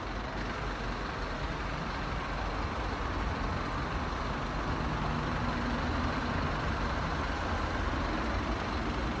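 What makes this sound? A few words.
street traffic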